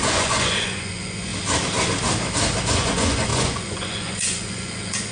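Fresh ginger being grated on the fine side of a metal box grater against a wooden chopping board: quick rasping strokes that thin out and stop, followed by two short sharp clicks near the end.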